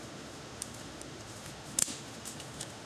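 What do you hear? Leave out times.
Small fire of dry grass and twigs crackling.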